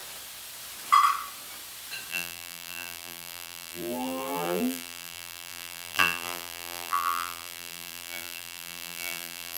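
Vegetables sizzling steadily in a hot frying pan, with sharp clinks and knocks of a metal measuring cup as cut green beans are scooped and tipped in; the loudest clink comes about six seconds in.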